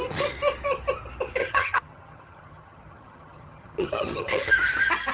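A man laughing hard in quick, rapid bursts. He breaks off for about two seconds halfway through, then laughs again near the end.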